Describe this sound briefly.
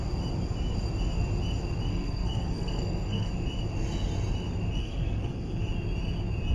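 Norfolk Southern freight train rolling past, locomotives giving way to loaded coal hopper cars.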